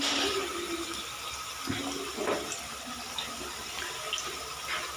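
Papdi dough squares frying gently in hot oil on a low flame: a faint steady sizzle with scattered small pops, briefly louder just after the start as another piece is dropped into the oil.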